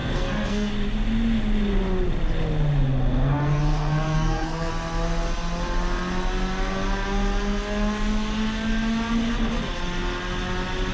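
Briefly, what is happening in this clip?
Suzuki Swift Sport's 1.6-litre four-cylinder engine at racing pace, heard on board.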